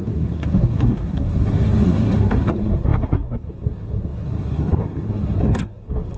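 A fishing boat's engine runs with a steady low hum, wind buffets the microphone, and there are a few knocks.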